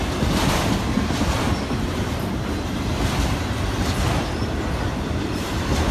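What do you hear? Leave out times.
Freight train of autorack cars rolling past close by: a steady low rumble of steel wheels on the rails.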